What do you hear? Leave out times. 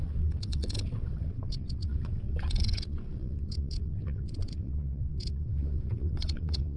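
Steady low rumble of a small Hangkai 12 hp outboard motor idling at the stern, with water moving against the boat.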